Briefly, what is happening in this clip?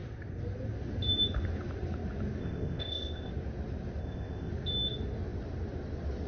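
Otis Series 7 elevator car travelling down, with a steady low rumble of the ride. A short, high beep sounds each time the car passes a floor.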